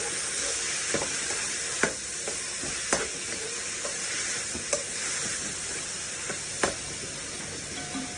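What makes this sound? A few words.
frying food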